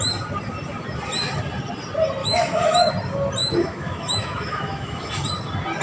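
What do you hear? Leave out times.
A small animal chirping over and over outdoors.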